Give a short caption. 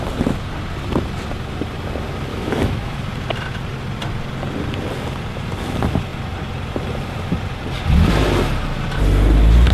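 Mitsubishi Outlander crossover crawling slowly over snow, its engine running low and steady, with scattered knocks and crunches from the tyres and body.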